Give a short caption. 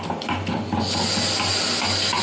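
A metal spoon beating eggs in a stainless-steel bowl: rapid clinks of metal on metal.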